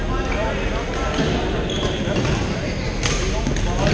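Sharp hits of badminton rackets on shuttlecocks and a brief shoe squeak, over a steady wash of indistinct voices from players and onlookers, echoing in a large gym hall.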